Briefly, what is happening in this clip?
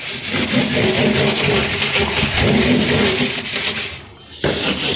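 A cloth rubbing and wiping the plastic inside walls of an emptied refrigerator.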